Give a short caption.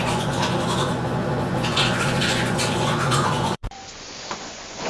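A steady low mechanical hum made of several fixed tones.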